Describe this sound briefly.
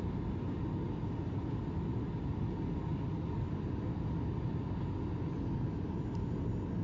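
Steady cabin noise inside a Boeing 737 coming down to land: the rush of engines and airflow, with a faint steady whine above it.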